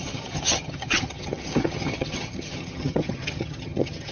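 Scattered light clicks, knocks and rustles of puppies scrambling in straw against a chain-link fence, with two sharper clicks about half a second in.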